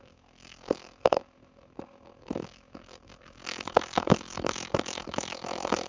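A few faint knocks, then from about three and a half seconds in a steady run of close scraping and rustling against cardboard, as a cat inside a box pushes against the phone at the opening.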